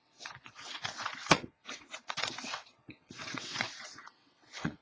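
Crinkling, scratchy rustles and quick clicks of a sealed trading card box being handled and opened, in irregular bursts.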